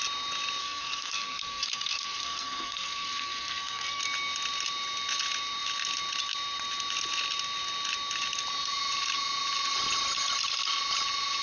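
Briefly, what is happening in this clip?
Scattered small clicks and ticks of pendant light cords and canopies being handled as the cords are coiled up to take up slack, over a steady hiss with a faint steady high tone.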